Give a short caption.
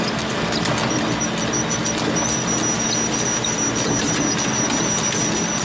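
Photocopier running a copy cycle: a steady mechanical whir with a thin high whine, broken by several sharp clicks and clacks of the paper feed.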